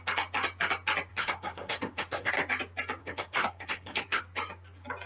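A deck of oracle cards being shuffled by hand, the cards slapping in quick succession at about five a second, growing quieter near the end.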